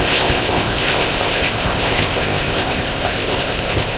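Steady running water from a small stream, an even hiss with no breaks.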